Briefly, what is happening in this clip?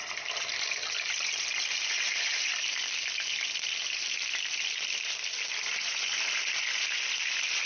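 Whole dalagang bukid (redbelly yellowtail fusilier) deep-frying in hot oil in a pan.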